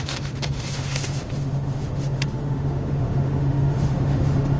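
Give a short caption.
Car engine idling with a steady low hum, heard inside the cabin.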